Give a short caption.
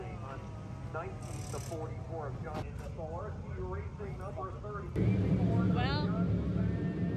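Steady low drone of dirt-track race car engines running.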